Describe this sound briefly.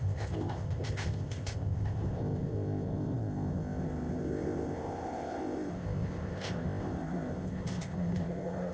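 BMW Compact race car's engine heard from inside the stripped cabin.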